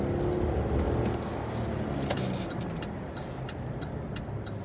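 A car engine running and road noise heard from inside the cabin while driving slowly. From a little over two seconds in there is a run of light clicks, about two or three a second.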